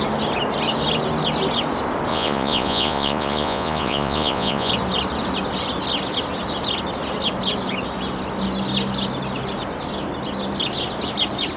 Енисейская ул., Москва, Россия - Not far from Babushkinskaya metro station.
Not far from Babushkinskaya metro station. Near the house on 25 Yeniseyskaya street. You can hear sparrows chirping in the bushes. Cars are driving in the background. Day. The end of a warm winter.
Центральный федеральный округ, Россия, 17 February 2020, 13:21